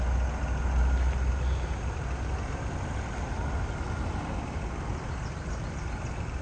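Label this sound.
ambient rumble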